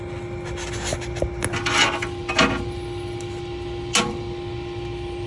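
Hands working a small metal sensor clip on refrigerant tubing: rubbing and scraping with a few clicks, the loudest a sharp click about three and a half seconds in, over a steady hum.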